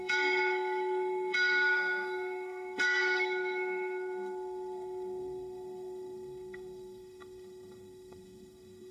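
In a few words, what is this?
church bell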